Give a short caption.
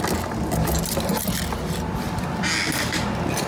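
Keys jangling and a door's lock and knob clicking as the front door is unlocked and opened.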